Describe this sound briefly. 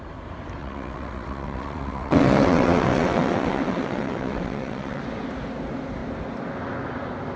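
A motor vehicle passing at speed.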